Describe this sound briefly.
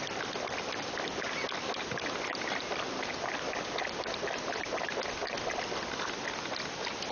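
Kangaroo lapping water from a puddle on the ground.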